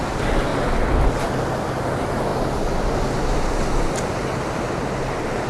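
Ocean surf breaking and washing through shallow water, a steady rushing wash, with wind rumbling on the microphone.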